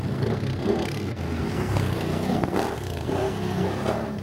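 Race ATV (quad bike) engines running hard and revving as the quads race past on a dirt course.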